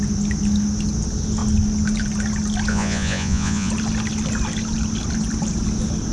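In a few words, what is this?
outboard motor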